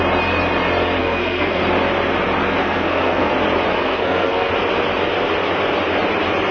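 Twin-turbocharged 1967 Ford Mustang driving, heard from inside the cabin: a steady engine note that rises slowly over the first few seconds, under a constant rush of noise.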